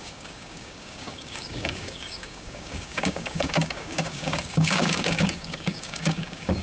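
A wet monofilament fyke net with wire hoops being lifted and shaken out over a plastic bucket: a run of rustles, knocks and clatters, quiet for the first few seconds and loudest about five seconds in.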